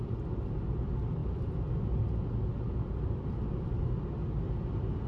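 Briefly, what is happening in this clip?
Car travelling at highway speed: a steady low rumble of road and engine noise.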